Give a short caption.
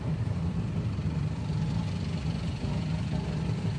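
Tuk-tuk engine running steadily with a low, even drone, heard from inside the open passenger cab.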